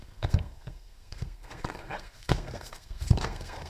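A deck of tarot cards being handled and cut on a wooden table: a few separate soft knocks and taps of the card stack against the wood.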